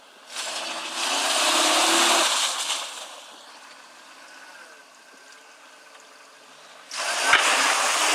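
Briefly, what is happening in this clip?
Jeep Cherokee XJ stuck in mud.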